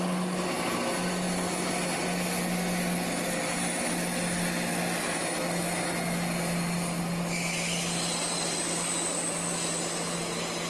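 CrossCountry Class 170 Turbostar diesel multiple unit, its underfloor diesel engines running with a steady low drone.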